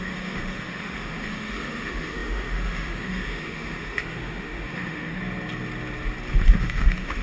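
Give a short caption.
Chairlift terminal machinery running with a steady mechanical hum and rumble, scattered with small clicks.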